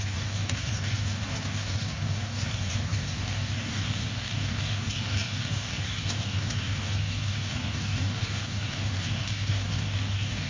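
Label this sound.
sizzling steak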